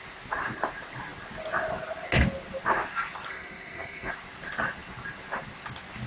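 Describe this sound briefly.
Typing on a computer keyboard: scattered keystrokes.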